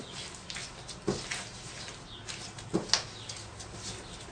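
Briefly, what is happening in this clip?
Bread dough being kneaded by gloved hands on a countertop: irregular soft slaps, taps and knocks of dough and hands against the surface.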